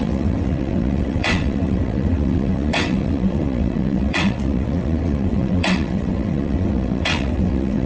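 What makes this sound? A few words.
metronome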